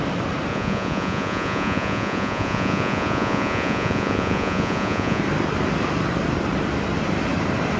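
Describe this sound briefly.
Jet airliner engines during a landing.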